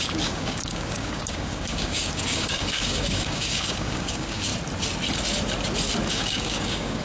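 Puppies lapping and licking at a plastic plate: quick, irregular wet smacking clicks, busiest about halfway through.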